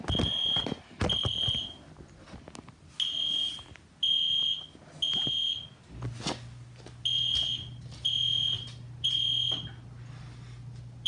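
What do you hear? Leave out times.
Fire alarm sounding a high beeping tone in repeated groups of three with a pause between groups, the temporal-three evacuation signal of an activated alarm after the pull station has been pulled.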